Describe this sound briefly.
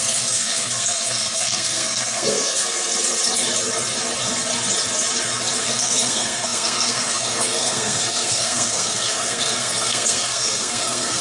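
Food frying in a pan on a gas stove, a steady sizzling hiss with small crackles and pops throughout.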